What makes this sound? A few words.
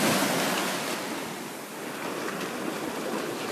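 waves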